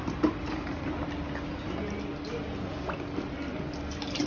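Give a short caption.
Water poured from a small plastic cup, splashing and dripping into a plastic basin of water with floating toys.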